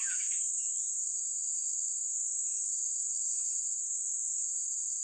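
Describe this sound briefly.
Steady high-pitched drone of insects.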